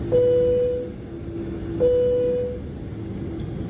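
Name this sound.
cabin chime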